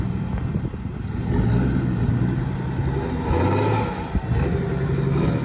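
Engine of a tube-frame off-road prototype buggy working through a dirt rut, the revs rising and falling several times and climbing to the loudest point near the end.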